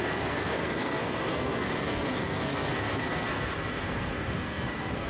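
Motor scooter riding along: a steady rush of wind and engine noise, with a faint steady high whine that fades about two-thirds of the way through.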